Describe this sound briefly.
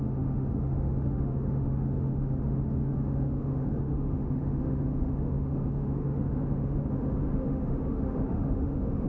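Steady road and engine noise heard inside a car cruising at highway speed.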